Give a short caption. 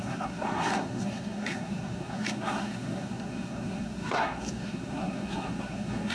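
Gloved hands kneading sticky bread dough in a glass bowl: irregular soft squelches and knocks against the glass.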